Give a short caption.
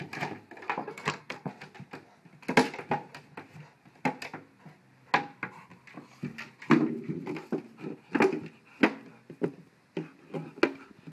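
Rottweiler panting while it bites and shoves a 5-gallon plastic water bottle, with irregular sharp knocks and clatters from the plastic.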